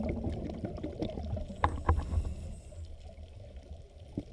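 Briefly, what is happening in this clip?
Scuba diver breathing through a regulator, heard underwater through the camera housing.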